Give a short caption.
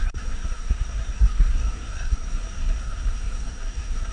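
Gusty, low rumble of wind buffeting the microphone, with a few faint knocks and rustles.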